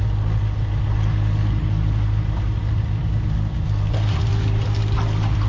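Mercury 60 hp outboard motor running steadily at an even low hum.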